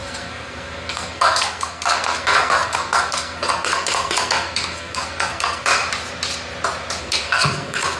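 Small ceramic bowl tapping and clinking against the rim of a stainless steel mixing bowl as chopped red onion is knocked and scraped out of it: a quick, irregular run of light taps starting about half a second in.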